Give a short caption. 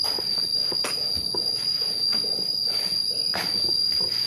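A steady, unbroken high-pitched insect trill, with scattered clicks and taps from footsteps and handling of the phone.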